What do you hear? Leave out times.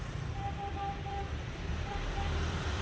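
Street traffic.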